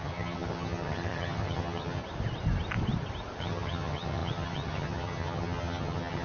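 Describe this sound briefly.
Outdoor wetland ambience.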